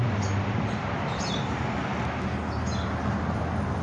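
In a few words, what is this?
vehicle engine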